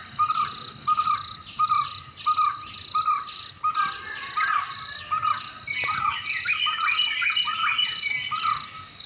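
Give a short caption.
Wild birds calling in woodland.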